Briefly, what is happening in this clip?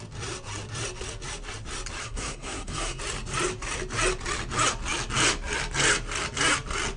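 Hand backsaw cutting the threaded neck off a jar held in a bench vise.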